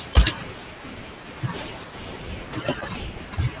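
Computer keyboard keys clicking as text is typed. The sounds are faint and sparse: one sharper click about a third of a second in, then a few quick, faint keystrokes near three seconds.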